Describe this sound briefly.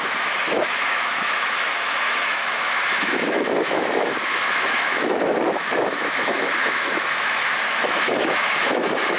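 John Deere 8295R tractor running under load as it pulls an Amadas SPC-6 stalk puller/chopper through cotton stalks.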